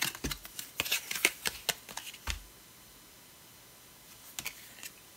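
Lego Ninjago trading cards handled and slid over one another by hand: a quick run of soft card rustles and taps for about three seconds, then a few more a couple of seconds later.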